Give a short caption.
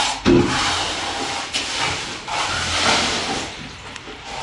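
Wet cement being spread and smoothed across a floor by hand, a run of irregular rubbing, scraping strokes.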